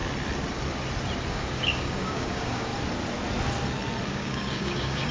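Steady outdoor background rumble, like open-air roadside ambience, with a few short high bird chirps: one early, one about one and a half seconds in and one near the end.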